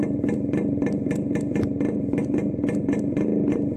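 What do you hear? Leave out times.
Yamaha RX 135's two-stroke single-cylinder engine running steadily just after a kick start, with the dB killer taken out of the silencer so the exhaust is loud and open.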